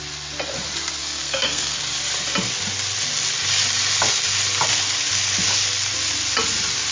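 Vegetables and chicken sizzling in a hot frying pan as they are stir-fried, with wooden utensils clicking against the pan now and then. The sizzle builds a little, over a low steady hum.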